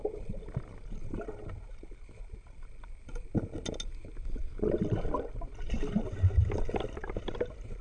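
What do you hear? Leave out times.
Water sloshing and gurgling around a camera held underwater.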